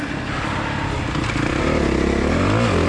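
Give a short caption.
Motocross dirt bike engine revving hard on a track, with the revs rising and falling.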